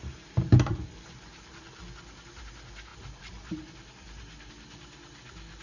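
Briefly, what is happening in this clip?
Kitchen tap running steadily into a stainless steel sink while dark clothing is rinsed and scrubbed by hand in the stream.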